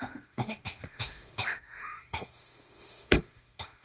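Scattered taps, knocks and rustles from handling a moving camera and people moving about, with one sharp knock about three seconds in.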